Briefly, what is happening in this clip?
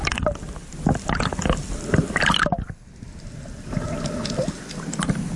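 Underwater sound: water gurgling and moving, with many irregular sharp clicks and knocks, as a speared fish is handled on the spear shaft and line.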